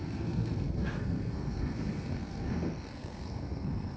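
Saito 1.25 single-cylinder four-stroke glow engine of an RC Citabria droning in flight overhead, partly covered by wind rumbling on the microphone.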